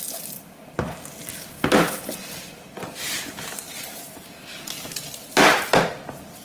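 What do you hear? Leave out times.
Hands kneading and squeezing sticky rye sourdough dough in a clear plastic container: soft squishing and rubbing.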